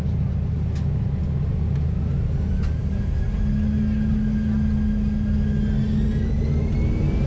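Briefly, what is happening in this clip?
Airbus A340-300's four CFM56-5C turbofans at takeoff power during the takeoff roll, heard inside the cabin over the wing.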